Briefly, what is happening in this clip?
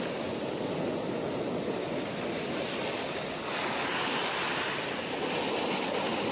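Sea surf breaking on a beach in strong wind, with wind rushing over the microphone and two loud surges.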